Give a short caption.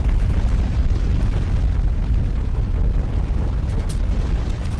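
Deep, continuous rumbling with scattered crackles and rattles.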